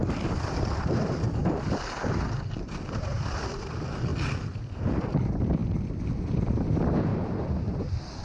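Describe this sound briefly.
Skis scraping and hissing over hard, icy snow, the sound swelling and fading in surges with each turn, with wind buffeting the microphone.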